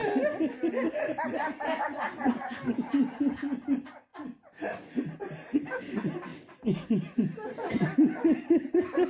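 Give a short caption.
People laughing hard in long bursts, broken by a few brief pauses.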